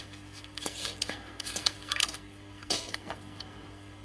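Small plastic clicks and scrapes from a submersible aquarium pump's plastic housing handled in both hands, a scatter of light knocks through the middle.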